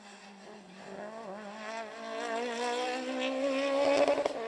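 Rally car at full speed approaching and passing. The engine's pitch rises and falls and it grows steadily louder, peaking with a few sharp crackles as the car goes by about four seconds in.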